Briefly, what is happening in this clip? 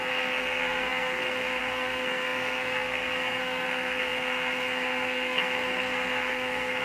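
Radio transceiver's speaker giving a steady hiss of static with a hum through it: an open channel with no station answering the call.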